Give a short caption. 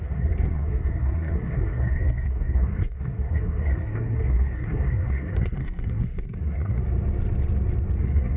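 Wind buffeting the microphone of a bike-mounted action camera while riding, with tyre rumble and scattered small clicks and rattles.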